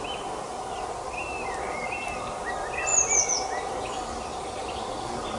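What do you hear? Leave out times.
Woodland birdsong: many small birds chirping and singing faintly over a steady low hum.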